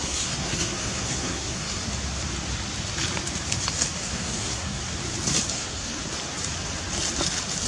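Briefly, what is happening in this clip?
Dry leaf litter and grass rustling and crackling in short bursts as young long-tailed macaques scamper and scuffle over it.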